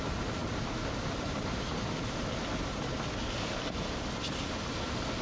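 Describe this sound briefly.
Grain-handling machinery running steadily and loudly as yellow corn is loaded out of a grain bin into a truck: a continuous dense rush and rumble with a faint steady whine.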